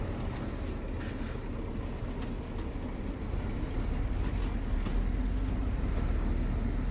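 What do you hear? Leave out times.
Heavy-equipment diesel engine running steadily under work.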